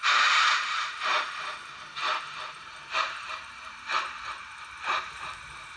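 Märklin HO-scale steam locomotive's sound decoder pulling away from a standstill: a long, loud release of steam, then slow steam chuffs about once a second.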